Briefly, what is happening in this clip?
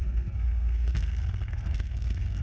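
Fast river water churning and splashing around an ATV being swept along by the current: a loud, steady rumble with scattered knocks.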